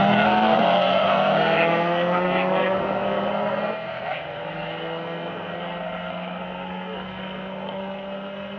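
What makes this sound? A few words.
race car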